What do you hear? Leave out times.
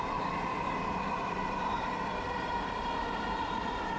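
Dhaka Metro Rail electric train heard from inside the car: a steady running rumble with a motor whine that slowly falls in pitch as the train slows for the next station.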